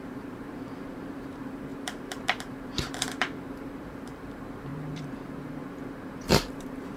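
Scattered light clicks and taps, bunched together in the middle, then one louder thump near the end, over a steady low hum.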